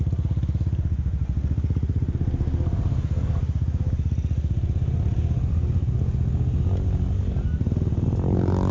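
Snorkeled ATV engine idling steadily, with an even, rapid low pulse from the exhaust while the quad stands in deep water.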